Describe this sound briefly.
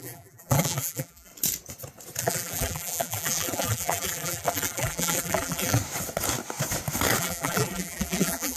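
Scissors slitting the packing tape on a cardboard box, with scattered scrapes and knocks of the cardboard.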